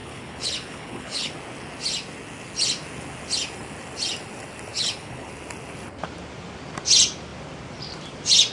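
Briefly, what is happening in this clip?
A sparrow chirping.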